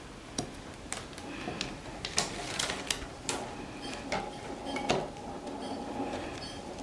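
Soaked willow rods clicking and creaking against each other as a rod is bent and wrapped around itself on the hoop frame of a Leitrim potato basket: irregular light clicks, one or two a second.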